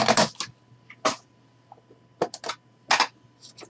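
Clear plastic card case being opened and handled: a few sharp plastic clicks and rattles, the loudest just after the start.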